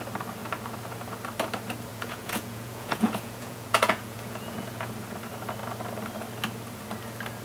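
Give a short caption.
Irregular sharp clicks and knocks of the plastic body of a Roborock robot vacuum being turned over and worked on by hand during disassembly, over a low steady hum.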